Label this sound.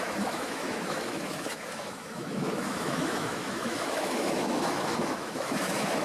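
sea waves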